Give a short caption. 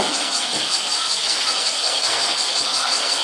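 Water splashing and sloshing as a polar bear swims and thrashes in a pool, with a few small knocks.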